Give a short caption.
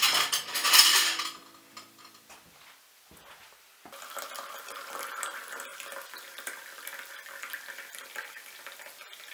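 Tea poured from a glass teapot into ceramic cups.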